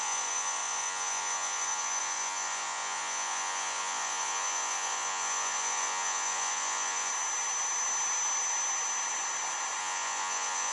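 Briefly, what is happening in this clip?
CNC router spindle running at full speed, a steady high whine over hiss, as its bit carves a design into foam board.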